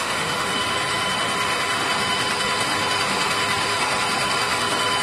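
Graco Magnum X17 airless paint sprayer starting up and running steadily on its test run after a pump rebuild: a steady whine with a fine rapid pulsing from the electric motor and piston pump.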